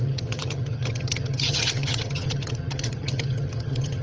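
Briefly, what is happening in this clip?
A foil Pokémon booster pack wrapper crinkling and tearing as it is torn open by hand.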